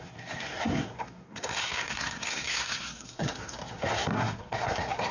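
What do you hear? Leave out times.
Foil Pop-Tarts wrapper crinkling and crackling as it is handled, in irregular spells with short pauses.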